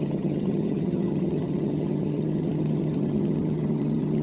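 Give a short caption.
Semi truck's diesel engine running steadily under way on a dirt road, heard from inside the cab.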